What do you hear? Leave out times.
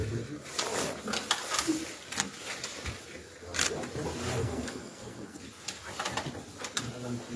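Low, indistinct voices and murmuring from a standing congregation in a crowded mosque, with no clear words.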